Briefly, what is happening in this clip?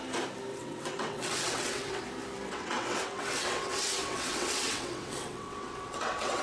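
Paper rustling and scraping as sheets of paper are handled and cut with a craft knife on a cardboard backing, in irregular bursts with a few small clicks, over a steady low hum.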